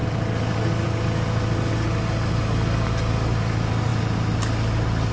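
Diesel engine of a construction machine idling, a low, even hum, with one light clink about three-quarters of the way in.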